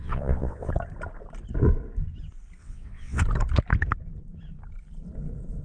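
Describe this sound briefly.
Muffled underwater water noise on a submerged camera: an uneven low rumble with swelling rushes of moving water and a few sharp clicks.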